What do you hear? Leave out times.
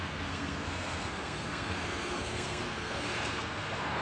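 Storm surf and wind.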